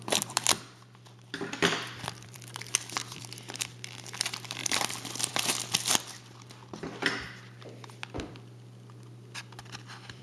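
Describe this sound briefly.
Foil trading-card pack wrapper being crinkled and torn open by hand.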